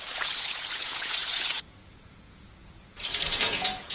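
Water pouring and splashing onto a large metal tray, poured from a pot. The pouring cuts off abruptly a little under two seconds in, leaving a quieter gap of about a second and a half, then comes back louder near the end.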